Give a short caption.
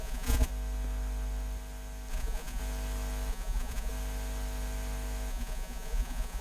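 Steady electrical mains hum with faint hiss on the narration microphone's line, no speech.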